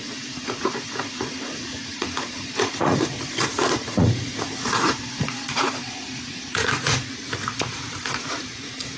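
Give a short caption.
Plastic sticker sleeves and sheets being handled and set into a clear plastic storage box.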